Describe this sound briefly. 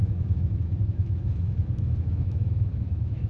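Jet airliner landing, heard from inside the passenger cabin: steady engine and airflow noise on the final approach, with a faint tone that slowly falls.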